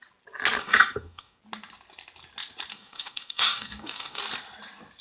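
Paintbrushes and their packaging being handled: a run of small irregular clicks and crinkles, with one sharp click about three and a half seconds in the loudest.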